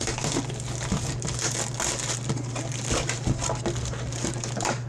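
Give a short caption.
Plastic shrink wrap crinkling and tearing in irregular crackles as it is ripped off a sealed box of trading card packs, with a steady low hum underneath.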